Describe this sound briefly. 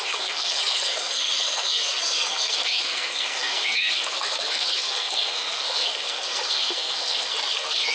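Many small birds chirping and twittering, dense short calls throughout, over a steady hiss of running water.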